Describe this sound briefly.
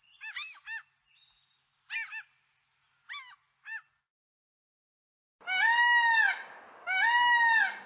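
A flock of gulls calling.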